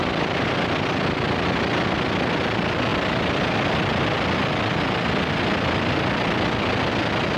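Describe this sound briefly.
Small inboard engine of a flat boat running steadily under way, with a fast knocking beat, over the rush of water churned past the hull.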